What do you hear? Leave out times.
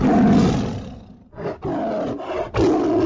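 Tiger roaring and growling: loud, long roars alternating with shorter growls, some of which fall in pitch.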